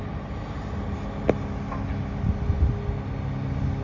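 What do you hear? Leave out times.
2021 Cat 349 hydraulic excavator's diesel engine running while its hydraulics work the boom and bucket.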